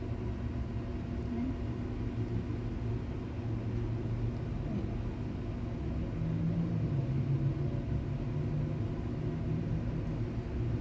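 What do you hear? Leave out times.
Steady low machine hum, like a running appliance or fan.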